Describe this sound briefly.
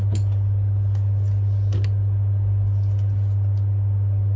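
A steady low hum, with faint scattered clicks and rubbing from hands handling an iPad screen and wiping the LCD with a cloth.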